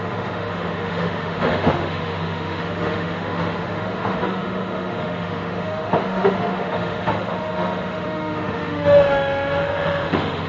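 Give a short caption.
Diesel engine of a CASE backhoe loader running steadily under digging load, with scattered knocks and scrapes as the bucket works through earth and stones, and a few brief whines from the hydraulics.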